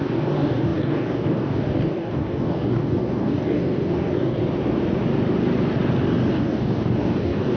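Steady vehicle and road noise of riding through city traffic: a continuous engine-and-road hum with no distinct events standing out.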